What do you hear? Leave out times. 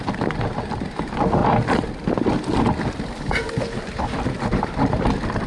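Specialized Turbo Levo electric mountain bike rolling down a rocky, gravelly trail: tyres crunching over loose stones and the bike rattling and knocking on every bump, with wind buffeting the handlebar-mounted microphone.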